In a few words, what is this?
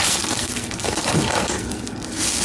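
foil bag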